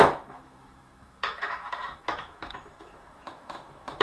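Socket ratchet and extension set down on a wooden workbench: two sharp metal knocks at the start. These are followed by lighter, irregular clicks and rattles of metal parts being handled.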